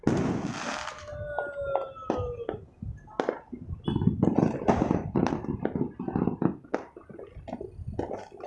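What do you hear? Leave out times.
Fireworks and firecrackers going off across a city, a steady scatter of irregular bangs and pops near and far.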